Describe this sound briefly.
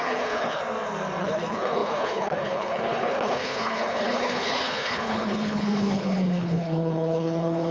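Tatuus Formula Renault 2000 single-seater's four-cylinder racing engine at full effort.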